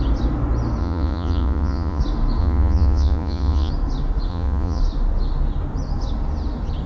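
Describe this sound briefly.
Small birds chirping and twittering in quick, high notes throughout, over a steady low rumble.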